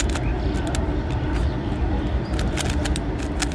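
Plastic 3x3 Rubik's cube being turned quickly by hand, its layers clicking in short irregular runs during a timed solve. A steady low rumble and a faint hum run underneath.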